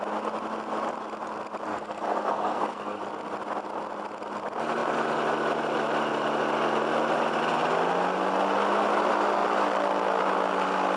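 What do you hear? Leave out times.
Two-stroke microlight engine and propeller running at low power while taxiing on grass.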